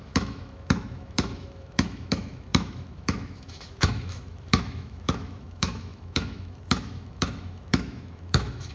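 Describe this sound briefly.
Basketball dribbled on a tiled paved court.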